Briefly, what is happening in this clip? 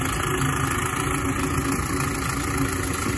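Belarus tractor's diesel engine running steadily under load while pulling a wheel hay rake.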